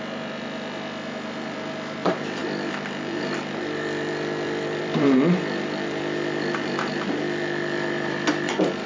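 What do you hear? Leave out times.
Hailea AC9820 electromagnetic diaphragm air pump, rebuilt with 3D-printed Ninjaflex diaphragms and valve discs, running on mains with a steady hum. It is delivering little air pressure.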